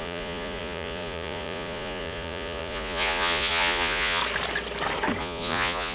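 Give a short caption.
A boat motor running at a steady idle, a constant hum.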